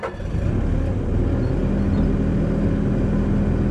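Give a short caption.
Compact track loader's engine running at a steady speed as its boom attachment raises a steel rafter on a sling.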